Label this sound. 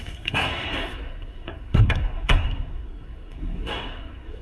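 door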